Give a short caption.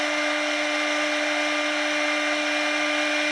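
CNC router spindle running at a steady high whine while its bit cuts through 22 mm compact board.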